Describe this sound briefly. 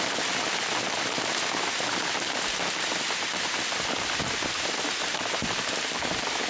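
Steady rain, with close drops pattering on the roof of a golf cart. A few soft low thumps come now and then.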